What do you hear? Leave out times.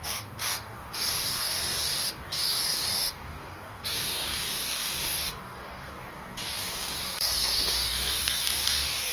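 Aerosol spray-paint can hissing in many short bursts that stop and start again and again.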